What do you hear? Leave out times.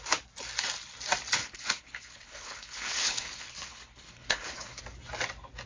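Clear plastic bag crinkling as it is pulled open and handled, with irregular crackles throughout.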